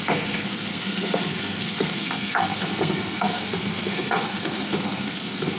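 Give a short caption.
Sliced onions frying in hot oil with whole spices in a non-stick kadai, a steady sizzle.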